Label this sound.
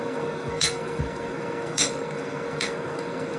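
kitchen utensils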